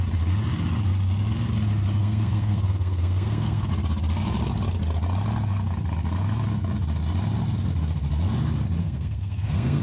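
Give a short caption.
Modified street cars cruising slowly past one after another at close range, their loud engines running with a deep, steady exhaust note; the first is a sedan with a supercharger sticking up through its bonnet.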